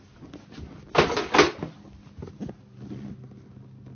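Lawnmower engine running faintly in the distance as a steady hum, clearer in the second half. About a second in, two loud short clatters stand out above it.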